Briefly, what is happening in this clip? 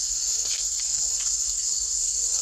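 Steady high-pitched chorus of tropical forest insects, with a few short rising chirps and scattered light clicks over it.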